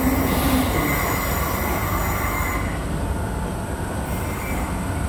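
Athens Metro Line 1 8th-generation electric train braking alongside the platform, its wheels and brakes squealing in several held high tones over a steady rumble. The squeal dies away about three seconds in as the train slows to a stop, leaving a lower rumble.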